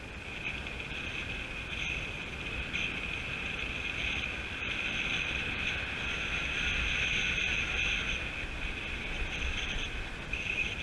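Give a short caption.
Road bike rolling along a tarmac path.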